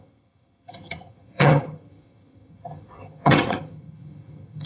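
A metal spoon clinking and scraping in a plastic food-processor bowl as an ingredient is spooned in: a sharp clink about one and a half seconds in, a longer clattering scrape about three and a half seconds in, and another clink at the very end.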